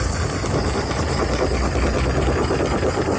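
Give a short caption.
Small handheld torch flame hissing steadily as it is swept over wet epoxy resin to pop surface bubbles.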